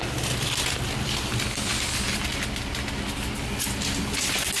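Soft scattered clicks and rustles from a cat playing close by on a tiled floor, with a quick run of them near the end, over a steady low hum.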